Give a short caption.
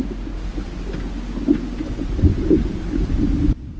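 Wind and water noise on a small drifting boat.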